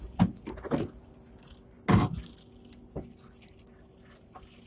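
A few knocks and thuds from passengers moving at a tram's exit door, the loudest about two seconds in, over the steady low hum of the stopped tram.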